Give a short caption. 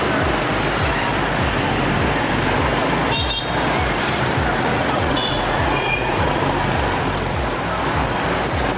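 Dense motorbike traffic heard from a moving motorbike: a steady rush of engines and road noise.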